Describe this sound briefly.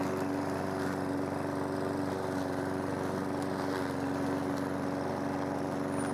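Walk-behind petrol lawn mower's small engine running steadily at one constant speed while cutting grass, with a few faint ticks.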